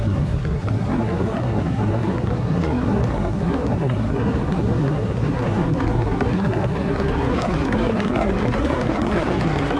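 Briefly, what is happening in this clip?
Steady wind rush on the microphone mixed with the low rumble of a slowly moving car.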